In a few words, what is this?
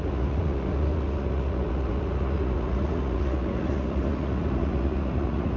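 bus engine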